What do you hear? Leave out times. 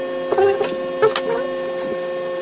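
Steady electrical hum of several tones held at once.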